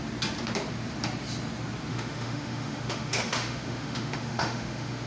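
Irregular sharp clicks and taps of floor squeegees working over a wet tiled floor, over a steady low hum.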